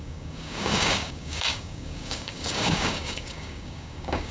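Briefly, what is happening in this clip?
A few sharp clicks.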